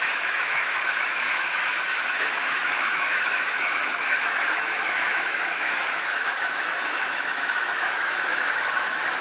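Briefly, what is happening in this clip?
Märklin HO model trains running on the track: a steady whirr of small electric motors and wheels rolling on the rails.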